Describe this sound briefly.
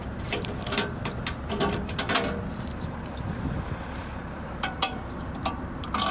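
A key working a brass padlock on a steel panel door.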